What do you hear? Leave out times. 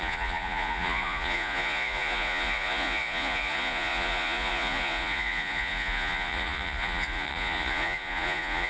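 Dirt late model race car's V8 engine running hard at racing speed, heard loud from inside the cockpit, its pitch rising and falling as the driver goes on and off the throttle through the turns.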